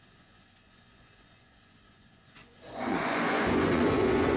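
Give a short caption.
A portable forced-air torpedo heater starting up.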